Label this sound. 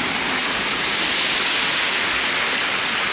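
waterfall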